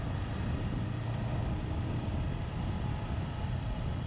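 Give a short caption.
Honda 400X motorcycle's parallel-twin engine running steadily under way, with a continuous rush of wind and road noise.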